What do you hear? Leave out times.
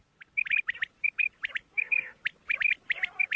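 Common quail calling: a rapid, unbroken string of short, high chirping calls, with now and then a louder, lower note among them.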